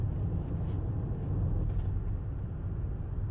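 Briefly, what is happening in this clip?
Steady rumble of a car heard from inside the cabin.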